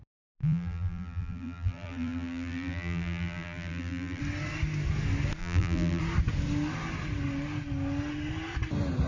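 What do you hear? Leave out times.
Off-road 4x4's engine.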